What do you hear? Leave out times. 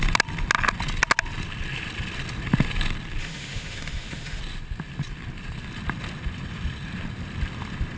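Trek Fuel EX full-suspension mountain bike riding fast down a dirt trail: a steady low rumble of wind and tyres on the GoPro's microphone, broken by clicks and rattles of the bike over bumps.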